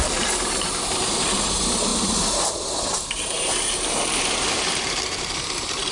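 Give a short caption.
16 mm-scale live steam garden railway locomotive running with a steady hiss of steam, its train of small wagons rattling and clicking over the track joints.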